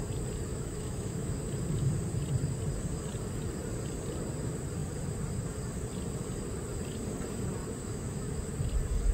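Honeybees humming over an opened Langstroth hive, a steady low drone, with a steady high-pitched whine above it. A brief low bump comes near the end.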